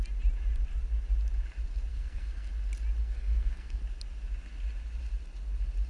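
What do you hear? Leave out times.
Wind buffeting the microphone of a camera carried downhill by a moving skier, heard as a steady, uneven low rumble with a few faint clicks.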